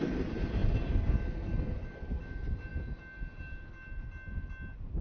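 Double-stack intermodal freight train rolling past, its low rumble fading as the last well cars clear the grade crossing. A steady high-pitched tone sounds over it and stops suddenly about four and a half seconds in.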